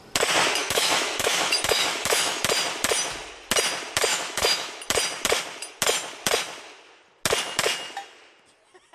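Rapid fire from a tuned Sig Sauer P320 X5 9mm competition pistol, about two dozen shots at roughly four a second, with a short pause before two final shots about seven and a half seconds in. The steel plate targets ring between the shots. Faint small clicks of gun handling come near the end.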